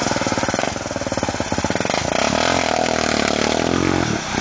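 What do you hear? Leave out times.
ATV engine revving up and down over and over, labouring as it churns through deep mud and water.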